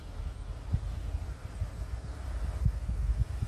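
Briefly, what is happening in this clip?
Low rumble of wind and handling noise on the microphone.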